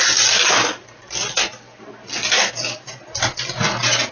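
Foil hockey-card pack wrapper crinkling as it is torn open, in four short rustling bursts.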